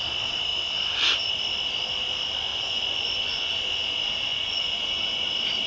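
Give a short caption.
Crickets calling in a faint, steady high trill.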